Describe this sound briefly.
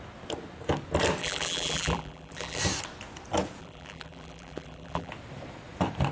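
Cordless drill/driver backing screws out of an RV entry door lock in several short runs.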